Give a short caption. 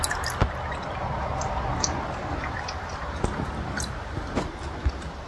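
Raccoon dabbling for grapes in a shallow plastic tub of water and chewing: faint, scattered small clicks, drips and wet squishy sounds.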